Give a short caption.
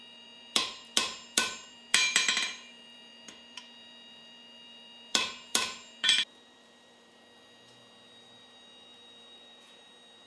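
Hand hammer striking a red-hot axe head on a steel anvil in bursts of sharp, ringing blows, flattening the round socket into an oval.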